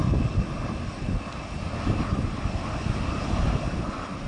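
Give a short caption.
Airliner engines running loud and close, a steady high whine over a low rumble that swells and eases in gusts.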